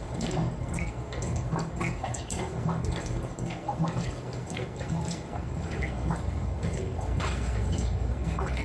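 Water dripping and tapping in irregular drops, faint, with scattered small clicks.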